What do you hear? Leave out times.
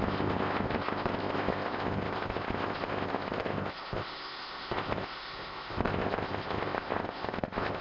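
Heavy wind rush buffeting the microphone of a camera mounted low on the outside of a moving car, mixed with tyre and road noise at speed.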